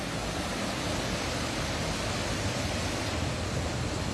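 Steady rush of a fast-flowing river running over rocks, with a low rumble underneath.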